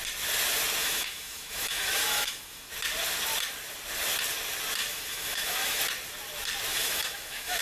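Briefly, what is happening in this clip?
Hammer blows on wooden concrete formwork.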